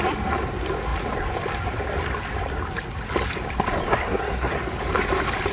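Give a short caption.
Water sloshing and trickling as people wade in shallow water and scoop with bamboo baskets, water running out of the baskets as they are lifted, in uneven swells.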